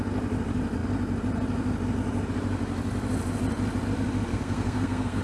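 Kawasaki Concours 1000's inline-four engine running steadily at low revs as the motorcycle rolls slowly along a gravel track.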